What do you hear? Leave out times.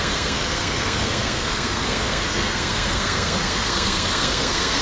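Loud, steady rush of whitewater from a mountain stream swollen by rain into a torrent.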